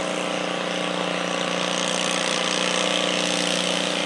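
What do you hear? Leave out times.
Garden tractor engine running steadily under load as it pulls a weight-transfer sled through dirt.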